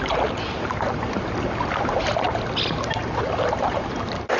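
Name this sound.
waves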